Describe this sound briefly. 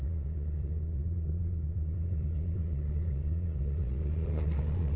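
2019 Ram 1500 Classic engine, its muffler replaced by a Y-pipe, idling steadily at a cold start's raised idle: a low, even exhaust rumble heard from inside the cab.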